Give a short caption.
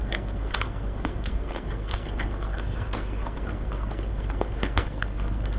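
Two people chewing and biting grilled chicken and instant noodles, with scattered short wet clicks and crunches from their mouths over a steady low hum.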